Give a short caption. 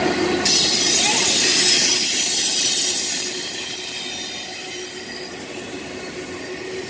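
Double-stack container train's loaded well cars rolling past: a steady rush of steel wheels on rail, with thin squealing tones from the wheels.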